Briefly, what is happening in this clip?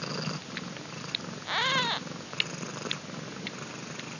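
One-day-old Siamese kittens mewing.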